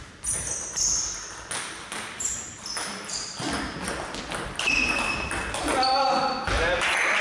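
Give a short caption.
Table tennis ball bouncing on the table and being struck by bats: a scattered series of short, sharp clicks, several with a brief high ping.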